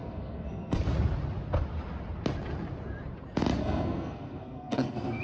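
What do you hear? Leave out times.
Aerial firework shells bursting overhead.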